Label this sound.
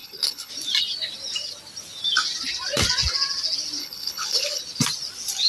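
hoe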